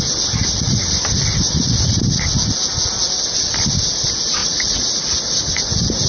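Steady high-pitched chorus of insects in dry bush, with low rustling and bumps from the camera being handled that get louder near the end.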